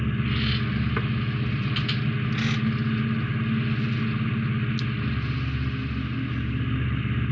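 Steady low electrical or machine hum, with a few brief soft rustles and a faint tick from hands handling small plastic model parts.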